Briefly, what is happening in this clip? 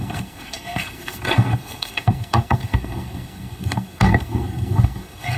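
Irregular clicks and light knocks of handling as a hot glue gun is worked along the seam between two 3D-printed plastic parts resting on a wooden table.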